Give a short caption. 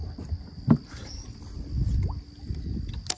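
Scattered knocks and thumps of handling on a bass boat.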